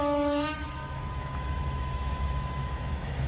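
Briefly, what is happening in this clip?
Railway locomotive horn sounding long blasts over a steady low rumble.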